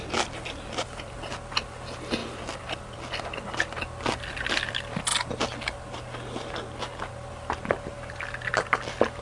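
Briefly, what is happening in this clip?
Close-miked chewing and biting of meat and rice, with many sharp wet mouth clicks and smacks.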